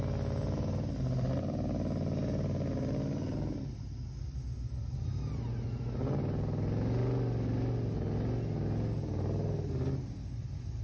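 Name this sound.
buggy engine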